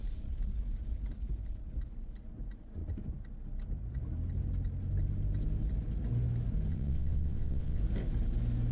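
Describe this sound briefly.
In-car road noise while driving in the rain: a steady low engine rumble with tyre hiss on the wet road.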